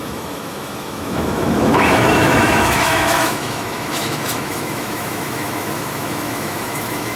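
Metal lathe spindle spinning up, loudest for about a second and a half, then running steadily with coolant spraying off the turning chuck and workpiece.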